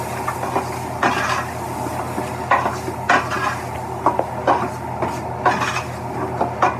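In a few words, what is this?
spoon in pot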